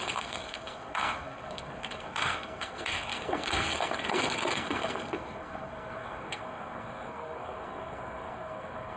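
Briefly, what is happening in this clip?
Water-filled plastic jugs being cut with two short swords (kodachi).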